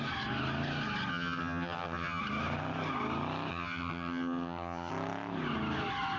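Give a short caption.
Dodge Charger doing donuts: the engine revs up and down over and over as the spinning rear tyres squeal and skid on the asphalt.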